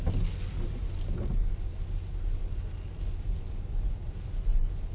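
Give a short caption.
Gale-force storm wind, with gusts of 50–60 mph, rumbling heavily and steadily on the microphone.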